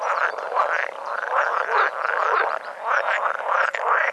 frogs chorus
amazing sounds of frogs weeding:)